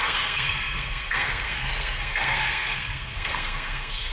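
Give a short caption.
Squash rally: the ball smacking off rackets and walls at an irregular pace, with feet thudding and shoes squeaking on the wooden court floor, all echoing in the enclosed court.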